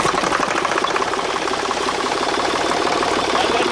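Diesel tractor engine running steadily at idle, with a fast, even clatter of firing strokes. The sound drops out for an instant right at the start.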